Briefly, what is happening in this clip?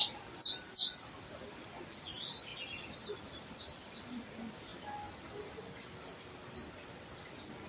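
A steady, high-pitched insect drone throughout, with wild birds calling over it in runs of quick, falling high notes.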